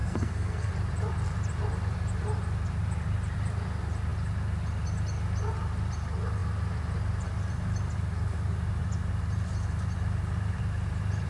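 Outdoor ambience: a steady low rumble with faint, short, high-pitched chirps scattered through it.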